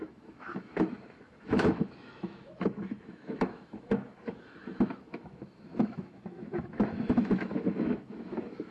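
A run of irregular sharp knocks, clanks and thuds: hands and tools working a part loose on an old golf cart.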